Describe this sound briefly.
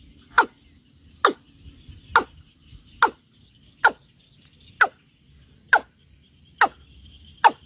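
Watercock (keb-keb) calling: a long series of short, sharp 'keb' notes.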